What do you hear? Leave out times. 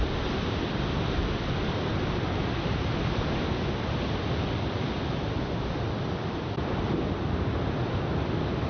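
Ocean surf breaking and washing steadily on the shore.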